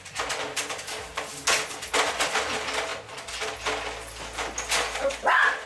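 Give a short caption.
White puppies scuffling and play-fighting in a wire crate, a run of short scraping and rustling noises.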